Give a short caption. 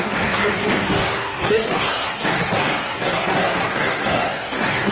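Tap shoes' metal taps striking a hard floor in quick, continuous rhythmic patterns: a tap combination of flaps, ball changes, stamps and essences. Light toe taps are mixed with heavier stamps.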